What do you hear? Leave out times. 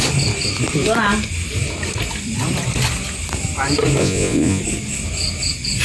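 Crickets chirping in short pulse trains that recur several times, under faint low talk.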